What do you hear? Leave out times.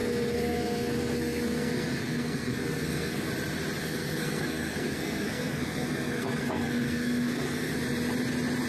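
SDLG crawler excavator's diesel engine running steadily under load as it digs soil and loads it into a dump truck, its note shifting a little as the hydraulics work.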